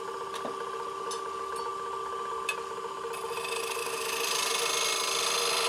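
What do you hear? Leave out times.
A wood lathe hums steadily while a flat steel scraper is held against the spinning wooden box blank, making a continuous rasping scrape.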